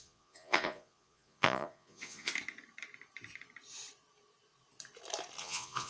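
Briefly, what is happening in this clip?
Clinks and knocks of a spoon, a plastic tub and a drinking glass being handled on a tiled floor.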